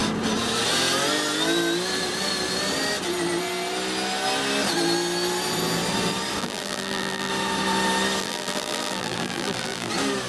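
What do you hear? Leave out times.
Porsche 911 GT3 Cup race car's flat-six engine heard from inside the cockpit at racing speed.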